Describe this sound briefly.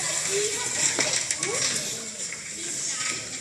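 A quiet pause in a live stage play: faint, indistinct voices murmuring in a hall over steady hiss, with a few soft knocks.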